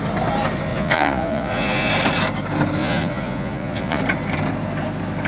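JCB 3DX backhoe loader's diesel engine running steadily under hydraulic work as the backhoe arm swings and the bucket digs into loose soil. A sharp knock, the loudest sound, comes about half a second in, with a few lighter knocks near the end.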